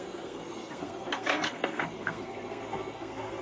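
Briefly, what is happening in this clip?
JCB 3DX backhoe loader's diesel engine running steadily under digging load as the backhoe bucket scoops soil. Scattered sharp knocks and clanks.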